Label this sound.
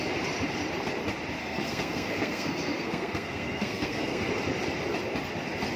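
train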